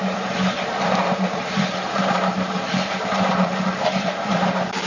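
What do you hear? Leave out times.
Electric concrete mixer running with a steady hum, with irregular scraping and slopping of wet concrete being worked by hand with a hoe.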